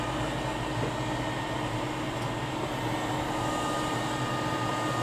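Steady, even hiss of blowing air from microsoldering bench equipment, with a few faint steady hum tones under it.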